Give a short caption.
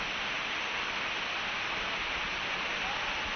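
Steady rush of water flowing through a rocky canyon stream, an even hiss that does not change.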